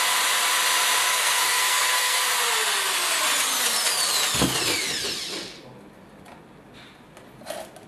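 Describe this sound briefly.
Electric drill boring into a smartphone's glass screen, the bit grinding with a loud hiss.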